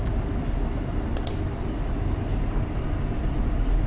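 Computer mouse clicks: a click at the start, a pair of clicks about one and a half seconds in, and another pair near the end, over a faint low hum.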